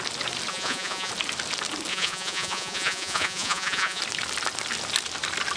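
Deep-frying oil crackling and popping around batter-coated handmade fritters (twigim), a dense, even patter of fine pops.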